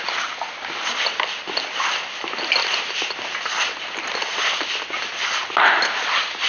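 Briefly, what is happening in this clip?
Footsteps scuffing and crunching over a debris-littered concrete floor, faint and irregular.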